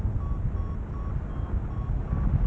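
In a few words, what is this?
wind, variometer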